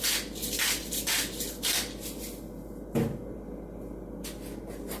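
Seasoning being shaken out of a spice shaker jar onto potatoes in a casserole dish: a quick run of short rattling shakes, about four a second, then a single knock about three seconds in and a couple of faint shakes after it.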